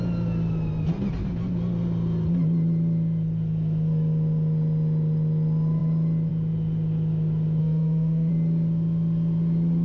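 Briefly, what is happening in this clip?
Renault Mégane V6 Trophy race car's 3.5-litre V6 at speed, heard on board.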